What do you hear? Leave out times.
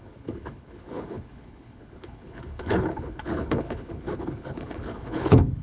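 Steel fish tape being fed out of its plastic reel and pushed through a hole in a truck's headliner.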